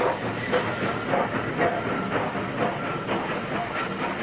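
Model steam locomotive and coal hopper running around curved model track: a steady running noise with a rhythmic beat of about two pulses a second.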